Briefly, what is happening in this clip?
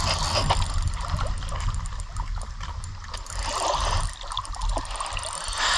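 Water gurgling and sloshing over a low, uneven rumble.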